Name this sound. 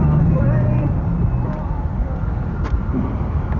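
car engine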